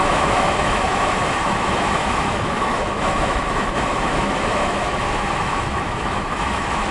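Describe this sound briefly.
Steady rushing noise of a downhill ski run: skis sliding and scraping over groomed snow, with air rushing past the microphone.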